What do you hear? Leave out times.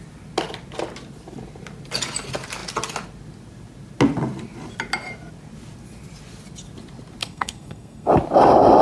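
Small hard objects handled and set down on a wooden tabletop, among them a glass dish holding a pillar candle: scattered clicks and knocks.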